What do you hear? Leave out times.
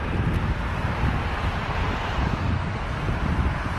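A twin-engine jet airliner's engines make a steady rush of jet noise as the aircraft rolls away down the runway. Wind buffets the microphone throughout.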